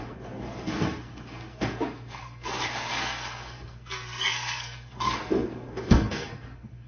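Household handling noises: rustling and clatter with several sharp knocks, the loudest a deep thump about two-thirds of the way through, of a cupboard or door being opened and shut.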